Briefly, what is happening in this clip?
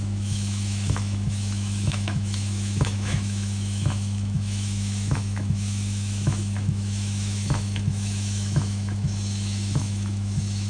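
Chocolate pancake batter squeezed from a plastic squeeze bottle onto a hot griddle.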